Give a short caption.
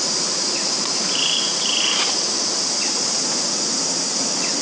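Steady, high-pitched chorus of insects such as crickets.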